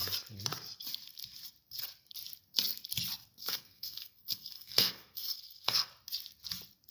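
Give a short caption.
A spoon stirring a thick okra and chickpea-flour batter in a bowl: quick, irregular scrapes, clicks and wet squelches of the spoon against the bowl.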